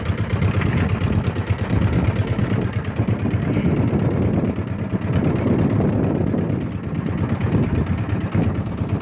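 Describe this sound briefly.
Engine of a motorized outrigger boat (bangka), heard from on board, running loudly and steadily as the boat moves.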